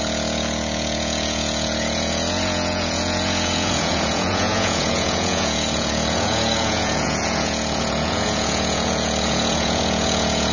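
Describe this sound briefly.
Backpack-mounted 43 cc four-stroke engine of a flexible-shaft mini tiller running steadily at working speed while the tiller head digs soil.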